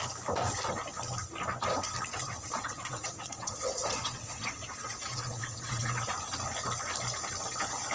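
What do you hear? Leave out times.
Thick chicken gravy bubbling as it simmers in a metal pot.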